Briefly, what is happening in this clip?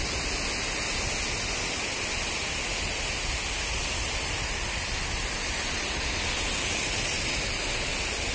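Steady rushing noise of wind blowing across the microphone mixed with surf washing on the shore.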